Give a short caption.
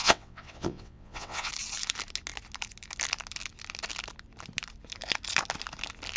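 A Pokémon Fusion Strike foil booster pack being torn open and crinkled by hand.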